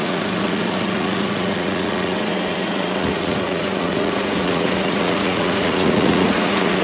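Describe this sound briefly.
Petrol walk-behind lawn mower engine running steadily at working speed, evenly and without misfires, after its carburettor and intake gaskets were repaired.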